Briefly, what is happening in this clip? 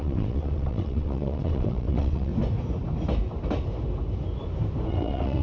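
Passenger train running at speed, heard from an open coach door: a steady rumble of wheels on rail with sharp clicks at the rail joints.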